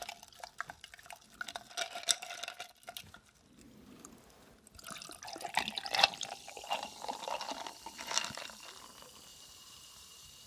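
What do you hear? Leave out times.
Ice cubes clinking and rattling against a drinking glass.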